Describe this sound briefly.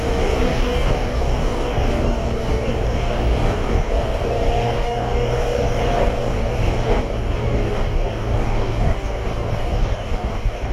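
Motorcycle riding at road speed: a steady low rumble of engine and wind.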